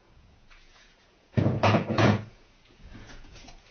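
Objects being handled and set down on a wooden workbench: a sharp click at the start, a loud pair of knocks about one and a half seconds in, then a soft rustle and a couple of lighter clicks near the end.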